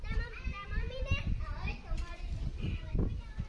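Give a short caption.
High-pitched children's voices calling out in several short bursts, over an uneven low rumble.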